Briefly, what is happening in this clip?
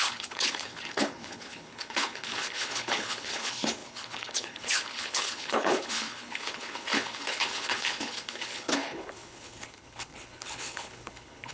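Blue painter's tape being pulled off the roll and torn into strips, with the construction-paper tube rustling as the tape is pressed on.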